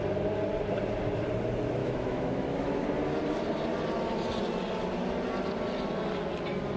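Several Formula Renault single-seater race cars' engines running together, their overlapping engine notes slowly rising and falling as the pack passes.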